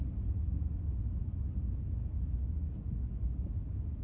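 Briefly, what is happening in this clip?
Car driving on a city road.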